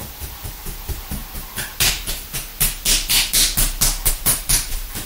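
Hands patting a bare chest in a quick rhythm, about four pats a second: dull thuds at first, turning into sharper slaps about two seconds in.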